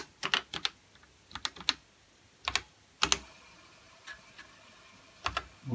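Keys on an Apple II keyboard being typed, sharp clicks in several short irregular runs with pauses between.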